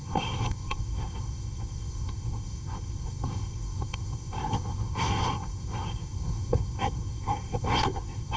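Scattered clicks and knocks with brief rustling: handling noise on a close-up action camera.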